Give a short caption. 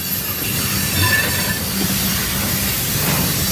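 Freight cars, tank cars and covered hoppers, rolling past at track level, their steel wheels squealing against the rail over a rumble.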